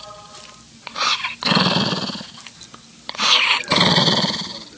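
White toy poodle growling in two long growls, one about a second in and another past the middle, each lasting about a second and a half. It is an angry warning growl from a dog woken from sleep.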